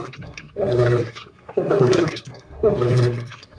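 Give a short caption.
Electrolux LAC12 top-loading washing machine agitating a full load in water, with a wide agitation stroke.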